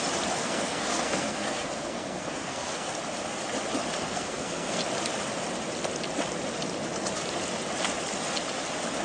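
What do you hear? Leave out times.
Steady outdoor rush of sea surf against the concrete tetrapods of a harbour breakwater, mixed with wind on the microphone.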